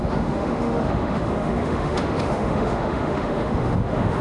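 City street ambience: a steady, low traffic rumble, with a couple of short sharp clicks about two seconds in.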